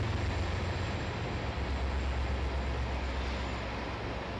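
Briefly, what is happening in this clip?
Freight train rolling past: the low drone of the diesel locomotives fades as they pull away, over the steady rumble of covered hopper cars rolling by.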